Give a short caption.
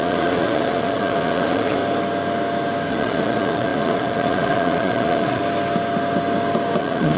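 Vacuum motor running steadily with a constant whine, a bee vacuum sucking up honeybees during a colony removal; a few faint knocks.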